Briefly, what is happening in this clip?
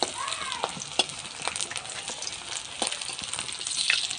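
Rice patties coated in puffed-rice powder sizzling as they shallow-fry in oil in a metal wok, with frequent scrapes and clicks of a flat metal spatula turning them over.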